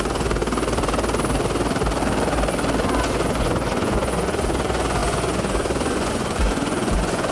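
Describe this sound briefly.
Helicopter running on the ground close by with its main rotor turning, a steady engine and blade noise with a low pulsing chop.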